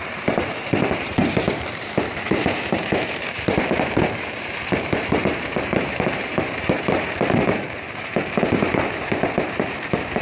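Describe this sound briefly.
Fireworks display.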